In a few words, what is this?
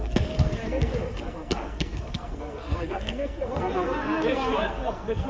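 volleyball game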